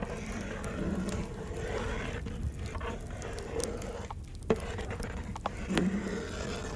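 Long metal paddle stirring and scraping through a large pot of steaming pomegranate juice as it boils down into paste, with a few sharp knocks of the paddle against the metal pot.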